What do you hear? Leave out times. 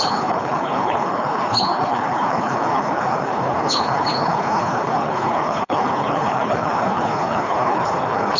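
A small bird chirping, short high notes repeated irregularly, over a faint steady hiss of background noise.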